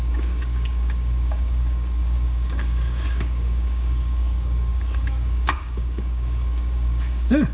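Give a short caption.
Hand reassembly of a Corvette manual shift lever: a few sharp clicks and knocks of the parts being fitted, over a loud steady low hum that pulses regularly.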